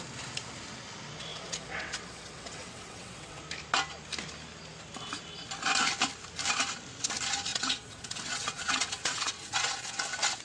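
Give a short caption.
Hot embers crackling and hissing with scattered sharp clicks.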